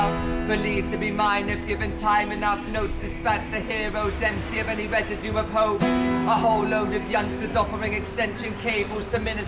A Band of Buriers / Happening N°1 / Part 8